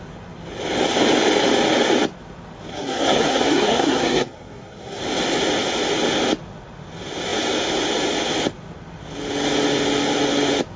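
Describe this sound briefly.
Homemade RDA5807M FM radio receiver hissing with static between stations.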